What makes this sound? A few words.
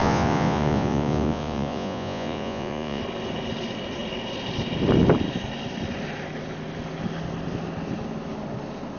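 vehicle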